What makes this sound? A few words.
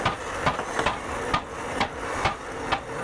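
hammering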